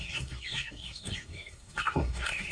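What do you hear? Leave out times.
A flock of young chickens clucking and peeping, many short calls that slide down in pitch.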